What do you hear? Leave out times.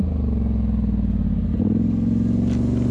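Polaris Sportsman 850 XP ATV's twin-cylinder engine revving up and down under throttle as it is ridden.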